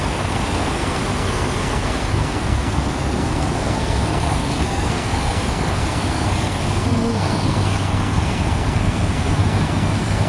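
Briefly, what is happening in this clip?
Steady rushing of rain and floodwater.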